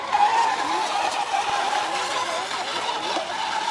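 Model racing boat's motor running at full speed, a steady high-pitched note that wavers slightly in pitch, over a hiss of spray.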